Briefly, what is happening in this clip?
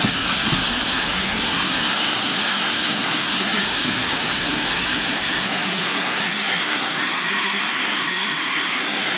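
Water pouring over a wooden overshot waterwheel and splashing into the millrace below.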